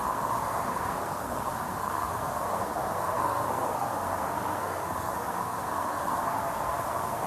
BG SaSc Autobahn Highway Background Far Germany
Autobahn Highway Background Far Germany